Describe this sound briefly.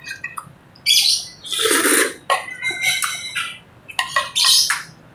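Small birds chirping, with short clinks of spoons and forks against plates and bowls.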